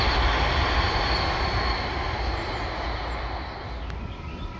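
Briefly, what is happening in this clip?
Electric passenger train passing on the main line.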